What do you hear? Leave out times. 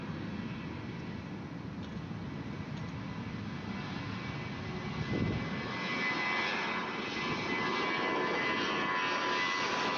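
Twin-engine jet airliner at takeoff power on its takeoff roll: the jet engines' rumble.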